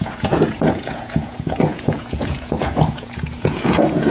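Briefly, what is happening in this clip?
Great Dane chewing and gnawing a raw deer shank.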